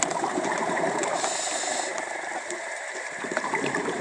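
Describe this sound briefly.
Underwater sound of scuba breathing through a regulator.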